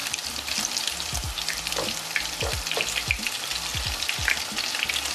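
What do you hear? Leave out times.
Breadcrumb-coated eggplant frying in a pan of hot oil: a steady sizzle with many small crackling pops.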